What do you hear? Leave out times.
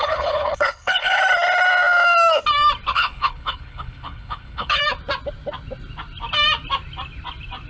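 Poultry calls.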